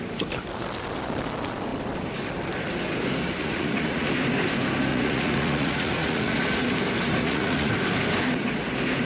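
A motor vehicle passing: its engine and road noise build over several seconds, peak, and fade toward the end, with a sharp click about half a second in.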